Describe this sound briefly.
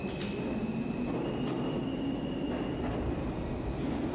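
R160A subway train pulling out of an underground station, with a high steady electric whine and heavy rumble.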